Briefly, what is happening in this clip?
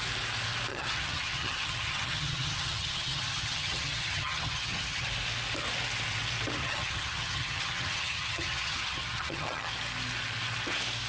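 Chicken and vegetable stir-fry sizzling in a non-stick frying pan while a metal spoon stirs and tosses it, with scattered clicks of the spoon against the pan. A steady low hum runs underneath.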